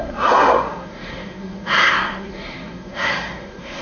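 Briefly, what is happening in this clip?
A woman breathing hard under exertion.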